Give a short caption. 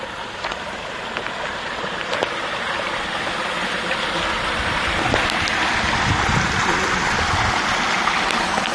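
Small stream of water rushing and splashing over rocks, growing steadily louder.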